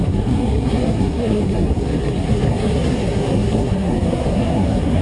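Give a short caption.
Ducati 848 Evo's L-twin engine pulling hard under way.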